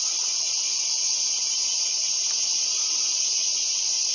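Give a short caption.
Steady, continuous summer insect chorus: a loud, high hiss-like buzz that keeps up without a break or rhythm.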